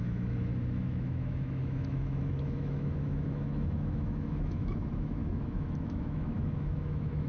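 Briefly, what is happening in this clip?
Car engine and road noise heard from inside a moving car.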